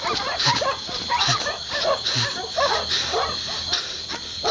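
Several dogs barking, with short irregular barks coming a few times a second and overlapping, over a steady high-pitched background tone.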